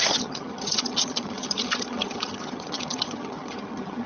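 Crinkling and crackling of a foil Magic: The Gathering booster pack wrapper being torn open and handled, in irregular sharp bursts.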